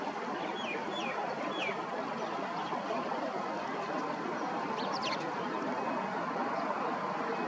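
Steady wash of small waves lapping at the shoreline, with three short, high bird calls sliding downward about half a second in and a quick cluster of higher chirps about halfway through.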